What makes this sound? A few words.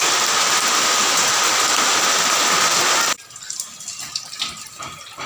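water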